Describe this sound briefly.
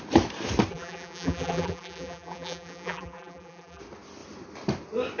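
Handling noise as cardboard stock boxes are moved on metal shelving and the phone is jostled against clothing: irregular soft knocks, thumps and rustling.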